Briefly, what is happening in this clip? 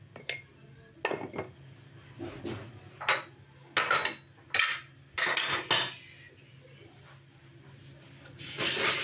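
Crockery clinking and knocking in separate strikes as saucers and cups are handled on a kitchen counter.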